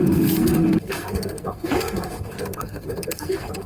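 Air fryer fan motor running with a steady hum that cuts off abruptly about a second in, followed by faint clicks and handling noise.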